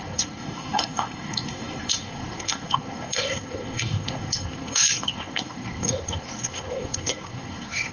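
A person chewing a mouthful of chicken satay with the mouth closed: faint, scattered soft clicks and smacks, with one louder click about four and a half seconds in.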